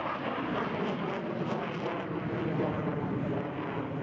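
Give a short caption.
Dassault Rafale's twin Snecma M88 jet engines, in afterburner, running loud and steady during display manoeuvres.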